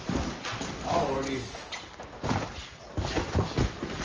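Flattened cardboard boxes being picked up and stacked: scattered knocks, slaps and scrapes of cardboard sheets, with a voice speaking briefly about a second in.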